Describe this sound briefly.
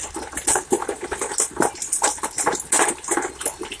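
Rain dripping and pattering close by, mixed with the crackle of a red squirrel rummaging in sunflower seeds in a wooden feeder box: a dense run of irregular small clicks.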